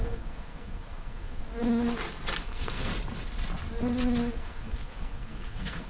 Teriberka, Murmansk district, Sekretarskoe Lake, Russia - Reflections of Rocks Water Voice
Dead quiet place at the Sekretarskoe Lake near the Barents Sea. Insects attack. Unusual acoustic reflections in unusualy silent place.
Recorded with Tereza Mic System - Zoom F6
Мурманская область, Северо-Западный федеральный округ, Россия